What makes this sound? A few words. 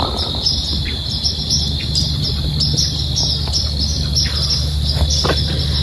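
cricket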